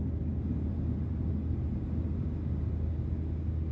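Steady low rumble of a Boeing 737-700's CFM56-7B turbofan engines, heard inside the cabin from a window seat over the wing as the airliner climbs after takeoff.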